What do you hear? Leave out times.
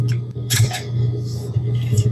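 Hand-held metal lemon squeezer pressing lemon slices over a glass measuring cup, giving a few sharp irregular clicks over a steady low hum.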